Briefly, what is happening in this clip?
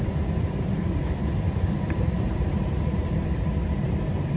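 Steady low rumble inside an airliner cabin as the plane taxis on the runway, with a faint steady tone running through it.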